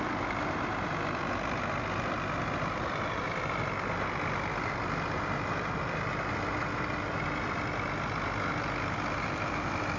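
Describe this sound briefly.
Claas Columbus combine harvester working in oats, its Zetor 4701 four-cylinder diesel engine running steadily under load together with the threshing machinery, with a constant whine over the engine.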